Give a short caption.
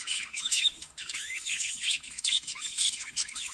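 A flock of budgerigars chattering and warbling, a dense run of high chirps.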